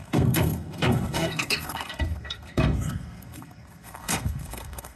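Metal clanks and rattles of a jack stand and floor jack being handled on the trailer deck: about four sharp knocks spaced over the few seconds, with lighter rattling between them.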